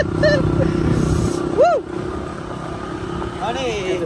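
Motorcycle engine running at riding speed with road and wind noise, its steady hum dropping away sharply about halfway through as it eases off.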